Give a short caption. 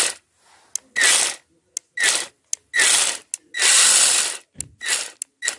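Worx WG324E 20 V cordless mini pruning chainsaw run in about twenty short trigger blips.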